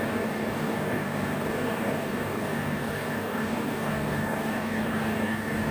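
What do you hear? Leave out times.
Steady industrial machinery noise: an even hiss with a thin steady high whine and a low hum, from plant equipment around a steam-and-water sampling panel.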